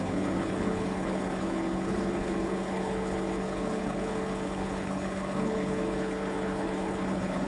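Yamaha R3's parallel-twin motorcycle engine running at a steady cruise, with a steady rush of wind and road noise.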